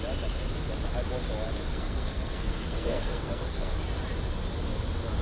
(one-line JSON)
{"title": "台灣高鐵台中站, Taiwan - In the square outside the station", "date": "2015-04-30 18:57:00", "description": "In the square outside the station", "latitude": "24.11", "longitude": "120.62", "altitude": "31", "timezone": "Asia/Taipei"}